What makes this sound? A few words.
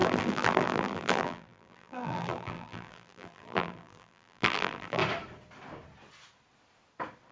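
ladder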